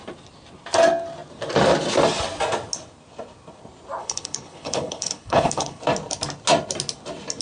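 Red-handled offset aviation snips cutting sheet metal: an irregular series of short crunching bites and clicks as the blades close and the spring opens them again between strokes.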